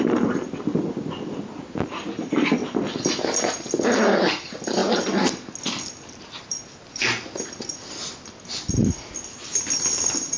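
Teacup Yorkshire terrier puppy making play-fight noises in irregular bursts while wrestling a Bengal kitten, with paws scuffling on the carpet. The noises die away about a second before the end.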